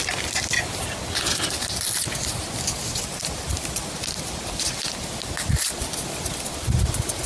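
Small paper pepper packets being torn open and handled, with papery rips and rustles and a few light clicks. The two louder rips come about one and a half seconds in and about five and a half seconds in.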